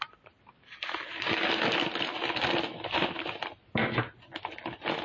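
Clear plastic bag of glass seed beads handled and squeezed: plastic crinkling with the small beads shifting inside. There is a sharp click about three and a half seconds in, followed by lighter rustling.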